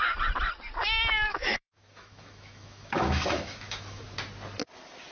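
A cat meows in one drawn-out, wavering call. About two seconds later comes a loud, dull thump that fades quickly, followed by a sharp click.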